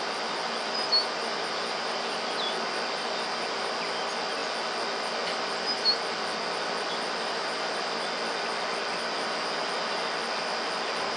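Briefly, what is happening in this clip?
Steady chorus of insects, an even high drone, over a constant broad background rumble, with a few brief faint chirps or ticks scattered through it.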